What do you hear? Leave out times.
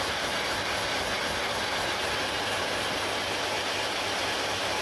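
Handheld hair dryer blowing steadily on hair, an even rushing noise that holds at one level throughout.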